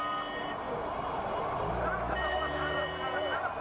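Street traffic: a held vehicle horn note that stops about half a second in, then a heavy vehicle's engine rumble with another held horn from about two seconds in, over background voices.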